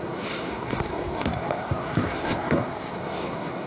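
Scattered light clicks and taps with a brief soft rustle near the start: handling noise from someone at a computer desk.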